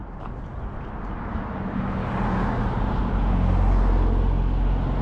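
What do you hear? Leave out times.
A car drives past.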